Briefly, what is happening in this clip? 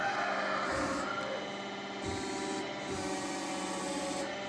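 Carpathian SMSA 110 sawmill machinery running, a steady mix of motor hum and whine.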